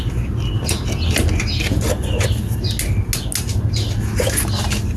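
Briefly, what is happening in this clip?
Irregular small clicks and taps of hands and tools working around an alternator during removal.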